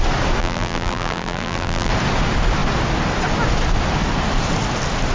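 Wind buffeting the microphone over the steady wash of ocean surf on a beach.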